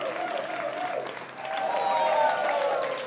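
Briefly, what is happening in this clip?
A crowd applauding with steady clapping, with voices calling out over it at times.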